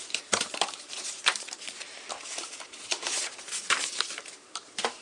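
Paper and cardboard packaging being handled: rustling with a string of light clicks and taps.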